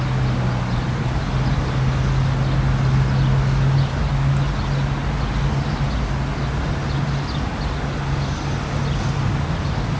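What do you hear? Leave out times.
Outdoor ambience.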